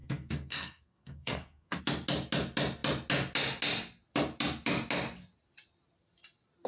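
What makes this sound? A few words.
hammer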